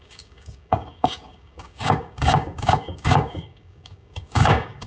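Chef's knife chopping a red onion on a plastic cutting board: about eight sharp, uneven chops starting about a second in, with a short pause midway.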